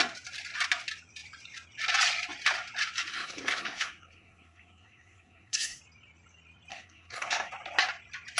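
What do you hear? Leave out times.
Small steel parts clinking and rattling in clusters as needle rollers and gears are handled by hand on a tractor gearbox shaft.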